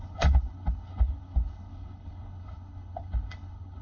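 A handful of short clicks from working a laptop while navigating in software, over a faint low hum. The sharpest click comes about half a second in, three lighter ones follow within the next second, and one more comes past the three-second mark.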